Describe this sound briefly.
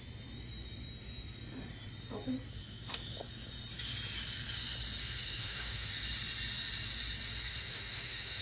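Ultrasonic dental scaler working on the teeth.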